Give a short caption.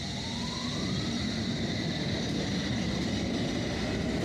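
London Underground S Stock trains in the station.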